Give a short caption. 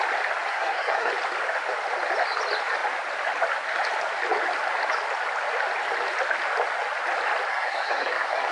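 A small river flowing over shallow riffles: a steady rush and babble of water.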